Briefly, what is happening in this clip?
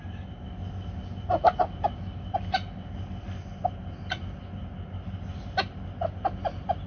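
Domestic chickens clucking.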